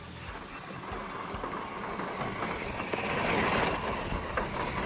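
Electric 1/10-scale RC truck (CEN Racing F450) driving on loose dirt, its motor and tyres getting louder as it comes close about three to four seconds in, spinning its wheels and throwing up dirt.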